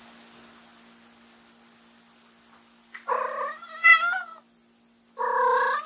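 Munchkin cat meowing loudly twice, the first call starting about two and a half seconds in and the second near the end, calling for its owner who has left the room. The first opens with a short grunt and the second with a trill, each running into a drawn-out meow.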